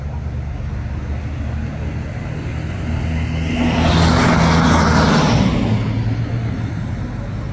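A car passes by: its tyre and engine noise swells to a peak about halfway through and fades over about three seconds, over a steady low hum.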